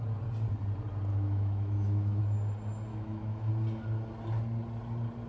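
Truck engine running with a steady low hum while the truck rolls slowly across a yard.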